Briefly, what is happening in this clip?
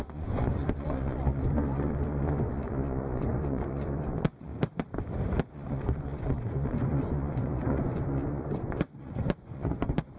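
Aerial fireworks display.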